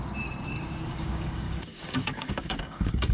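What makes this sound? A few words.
landing net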